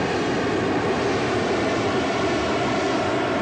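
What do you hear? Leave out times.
Jet aircraft engine noise, steady and unchanging at one level throughout.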